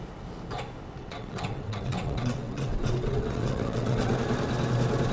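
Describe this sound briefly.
Janome Skyline S9 sewing machine stitching out an embroidery design.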